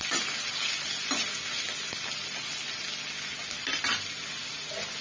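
Chopped onions sizzling in hot oil in a metal kadai, with a few scrapes and knocks of a metal spatula against the pan, the last about three and a half seconds in. The sizzle fades slightly toward the end.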